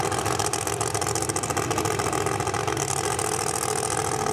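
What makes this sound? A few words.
race car engine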